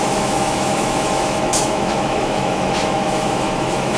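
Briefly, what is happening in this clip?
Water poured from a plastic measuring cup into a steel cooking pot, with a few light clinks of handling, over a steady hum.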